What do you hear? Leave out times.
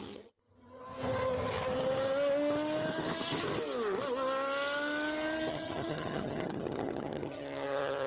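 Racing car engines, led by the 1986 Osella F1 car's Alfa Romeo turbocharged V8, accelerating at full throttle: the pitch climbs through each gear and drops at every upshift, over and over.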